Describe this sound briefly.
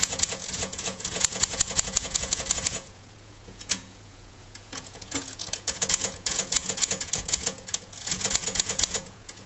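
Typewriter being typed on.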